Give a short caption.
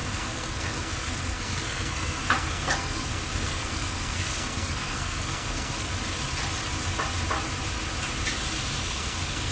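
Lamb frying in a pan, a steady sizzle over the constant low hum of the ship's galley. A few sharp metal clinks and clatters of utensils and pans are heard during it.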